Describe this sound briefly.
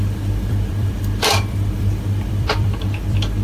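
Irregular clicks and taps of a screwdriver working a bolt into a metal desk frame, with a couple of sharper knocks, over a steady low hum.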